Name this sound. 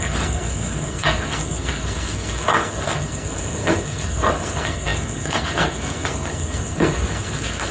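plastic bag handling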